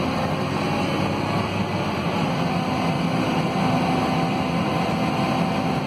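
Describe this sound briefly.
Scania DC9 five-cylinder diesel engine and ZF Ecomat automatic transmission of a Scania K230UB city bus under way, heard from inside the passenger cabin. The engine note rises and falls several times as the bus accelerates and slows.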